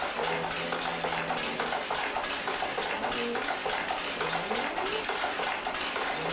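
A Hattersley treadle loom weaving tweed: a fast, even mechanical clatter that goes on without a break. Twice in the second half, a low tone glides upward.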